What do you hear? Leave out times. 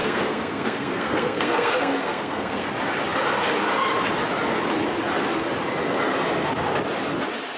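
Freight train of covered hopper cars rolling past close by, a steady rumble of steel wheels on rail with clickety-clack over the rail joints.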